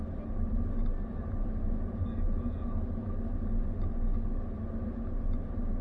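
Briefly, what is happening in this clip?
Road noise inside a moving car's cabin: a steady low rumble from the engine and tyres at cruising speed, with a steady hum over it.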